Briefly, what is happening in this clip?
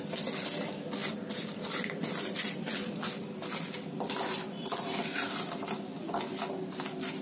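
Wooden spatula stirring a chunky mix of raw karonda pickle in a bowl, with frequent clicks and scrapes as it knocks against the bowl. A faint steady hum runs underneath.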